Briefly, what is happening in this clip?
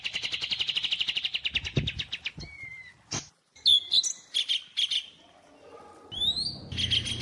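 Songbirds from a masteran training track of cililin, kapas tembak and cucak cungkok calling.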